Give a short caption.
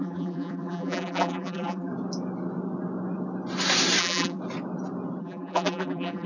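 Metal spatula knocking and scraping in a disposable aluminium foil pan as cornbread is cut and lifted out: scattered sharp clicks.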